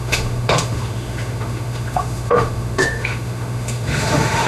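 Soft roasted tomatoes and chiles, wet with soaking water, being spooned into a plastic blender jar: a few sharp clicks of the metal spoon against the jar and wet drips and plops. Near the end comes a short splash of liquid pouring in, then louder knocks.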